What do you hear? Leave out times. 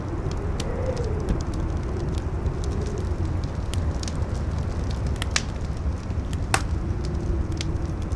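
Campfire crackling, with sharp pops at irregular moments, over the steady low rumble of strong wind and a howl that wavers up and down in pitch.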